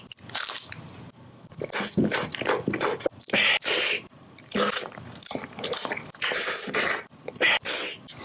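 Close-miked eating sounds of candy being bitten and chewed: a quick run of crunchy, wet mouth noises, each a fraction of a second long, with short gaps between them.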